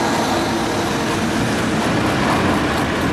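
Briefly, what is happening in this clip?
Trains passing at speed on an electrified line, in three edited takes. First the last Corail coaches roll past with a hissing rush.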